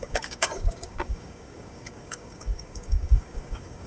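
Plastic shell of a landline telephone handset being handled and opened: scattered small plastic clicks and snaps, with a few dull knocks about three seconds in.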